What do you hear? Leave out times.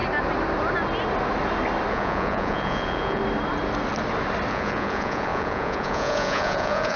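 Indistinct voices of several people talking at once, over a steady low background rumble.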